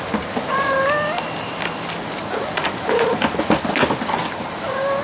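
Cat mewing, two short rising calls, one about a second in and one near the end, with a few sharp taps in between, the loudest about four seconds in.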